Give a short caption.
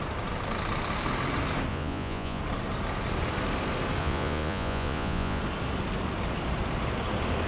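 Steady road traffic.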